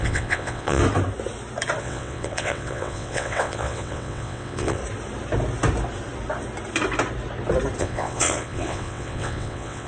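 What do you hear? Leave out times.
Metal spoon scraping and knocking against a wooden mortar (pilón) while crushed garlic is scooped out into a bowl: scattered knocks and scrapes.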